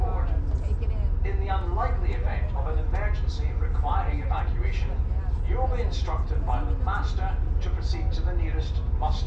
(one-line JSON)
{"title": "Oban, UK - Ferry from Oban to Craignure", "date": "2016-09-19 11:01:00", "description": "Safety announcements in English and Gaelic on the ferry from Oban to Craignure (Mull), with some background chatter. Recorded on a Sony PCM-M10.", "latitude": "56.41", "longitude": "-5.48", "altitude": "5", "timezone": "Europe/London"}